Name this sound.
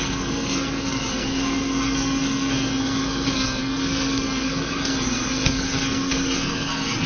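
tractor engine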